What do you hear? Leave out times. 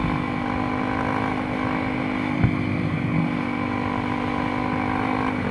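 Dirt bike engine, heard from the rider's helmet, running at a steady cruising pitch along a paved lane.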